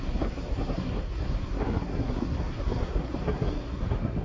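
Wind buffeting the microphone of a rider-mounted camera on a moving motorbike, a steady loud rush with irregular gusts, mixed with engine and road noise.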